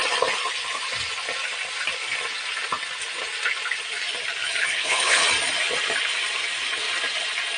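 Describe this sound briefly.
A metal ladle clinks and scrapes against an aluminium wok in a few scattered knocks while fried fish heads are lifted out of the oil.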